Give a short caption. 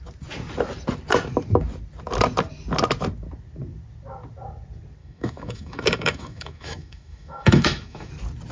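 Irregular sharp clicks, knocks and light rattling of hand work under the hood.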